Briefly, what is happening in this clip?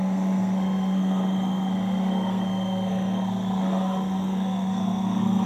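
Electric pressure washer running steadily with a hum, with water jetting from the spinning twin nozzles of a Hyper Tough 11-inch surface cleaner working over a wooden board.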